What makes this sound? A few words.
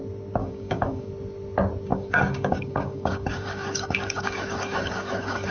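stirring spoon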